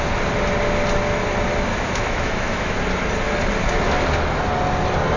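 Inside a Mercedes-Benz OC500LE city bus on the move: a steady mix of engine, road noise and air-conditioning, with a faint steady whine running through it.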